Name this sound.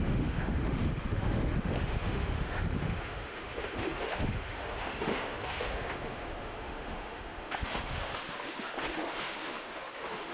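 surf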